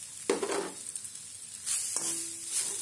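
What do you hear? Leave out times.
Freshly grated raw coconut dry-roasting and sizzling in a steel kadhai as the coconut's own water cooks off.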